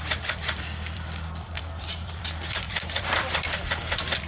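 Scattered sharp clicks and taps over a steady low hum, with the two loudest clicks about two and a half seconds in.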